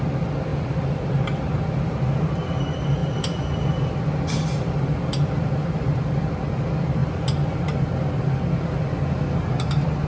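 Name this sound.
utensils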